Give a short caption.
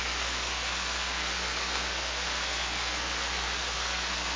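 Steady hiss of falling rain.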